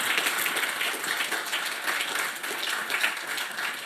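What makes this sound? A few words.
applause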